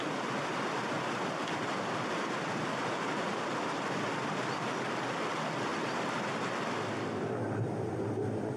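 Woodland stream rushing steadily. About seven seconds in it gives way abruptly to the low, steady hum of a distant helicopter.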